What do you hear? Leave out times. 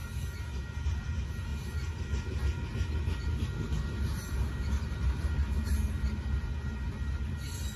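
Loaded limestone hopper cars of a freight train rolling steadily past: a continuous low rumble of wheels on rail, with a thin, steady, high-pitched wheel squeal over it and occasional light clicks.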